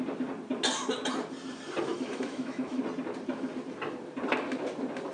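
Chiba Urban Monorail 1000 series suspended monorail car running, heard from inside: a steady low hum with irregular knocks and rattles. A short, sharp noise stands out about half a second in.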